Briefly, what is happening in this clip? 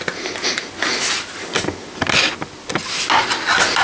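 Stiff clear plastic packaging crinkling and clattering as it is handled, with many sharp clicks and knocks.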